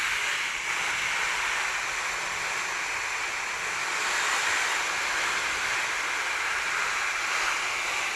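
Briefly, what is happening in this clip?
Garden hose spray nozzle hissing as its shower of water patters onto broad plant leaves. The spray runs steadily, swelling briefly a couple of times.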